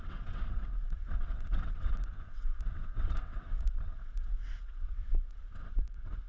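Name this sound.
wind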